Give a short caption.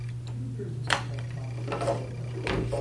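A USB adapter, its plugs and cables being handled, clicking and rattling.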